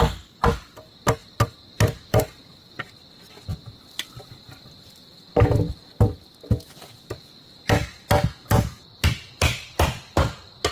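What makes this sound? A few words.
chopping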